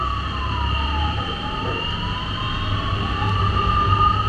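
Ambulance siren wailing, its pitch falling slowly and climbing back once, over the low rumble of a motorcycle riding in traffic.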